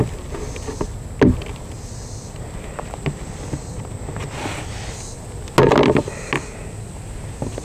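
A frame feeder knocked against a metal hive cover to shake out its contents of dead bees and debris: one sharp, loud knock about one and a half seconds in, then a quick cluster of knocks about six seconds in, with a few lighter taps between.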